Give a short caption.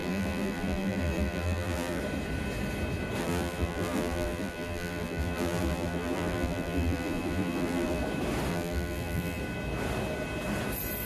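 Freight cars of a long mixed freight train rolling past close by: a steady rumble of wheels on rail with repeated clacking over the joints and crossing, and steady high-pitched tones over it.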